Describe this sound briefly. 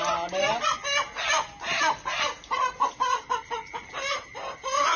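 Chickens clucking and squawking in quick, irregular calls, disturbed on their roost at night as people come to catch them.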